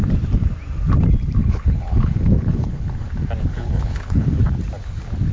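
Wind buffeting the camera microphone in uneven gusts, strongest about a second in, with faint voices underneath.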